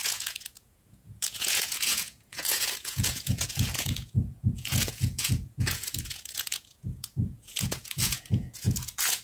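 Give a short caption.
Clear plastic strip sachets of round diamond-painting drills crinkling and rustling in the hands, in short irregular bursts.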